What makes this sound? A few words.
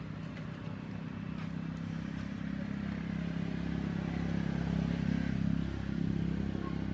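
vehicle engine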